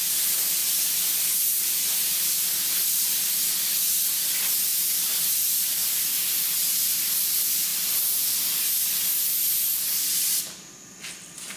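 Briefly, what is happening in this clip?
Compressed-air paint spray gun hissing as it sprays black paint onto a truck grille. A short burst comes first.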